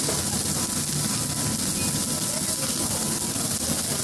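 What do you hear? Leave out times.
Thick seasoned Okinawan beef steak sizzling on a teppanyaki iron griddle: a steady frying hiss with a few faint crackles.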